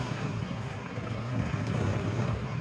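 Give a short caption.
Mahindra Arjun 605 DI tractor's CRDI diesel engine idling steadily, an even sound with no hunting or jerking.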